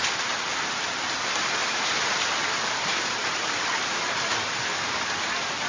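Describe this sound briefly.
Hail and rain falling steadily in a dense hiss, with a few sharper ticks of single hailstones striking.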